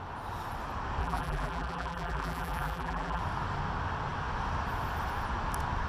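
Steady outdoor background noise, wind rumbling on a phone microphone over a traffic hum, fading in over the first second and then holding level.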